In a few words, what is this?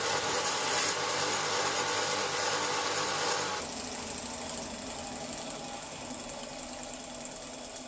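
belt grinder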